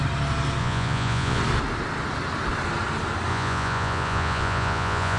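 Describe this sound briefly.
Big Fendt tractors' diesel engines running steadily under load while pulling a soil-levelling board across ploughed ground, with a hiss of soil and wind over the engine note. The engine sound changes abruptly a few times as one tractor gives way to another.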